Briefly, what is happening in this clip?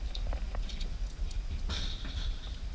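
Irregular clicks, rattles and crinkles of packaged snacks being handled and stocked into a snack vending machine, over a low steady hum.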